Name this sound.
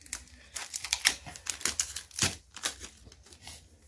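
foil wrapper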